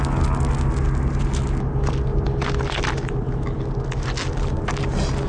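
Scattered crunching steps on loose gravel, over a steady low hum.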